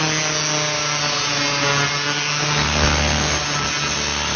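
Angle grinder cutting through the sheet-steel flange of an old car quarter panel: a steady motor whine over a loud grinding hiss, the pitch sagging slightly as the wheel bites. A deeper rumble joins about two and a half seconds in.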